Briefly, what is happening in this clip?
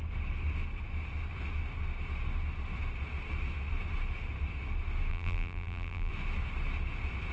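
Steady wind rush and low road rumble of a moving vehicle, picked up by a camera mounted on its outside.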